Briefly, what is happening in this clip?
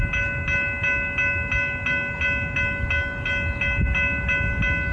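Railroad grade-crossing bell ringing steadily and rhythmically, over a low rumble with occasional deep thumps and clanks from a freight train of covered hopper cars at the crossing.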